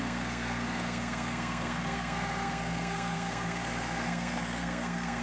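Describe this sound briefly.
Kubota B21 compact tractor's three-cylinder diesel engine running steadily as the tractor drives and works its loader.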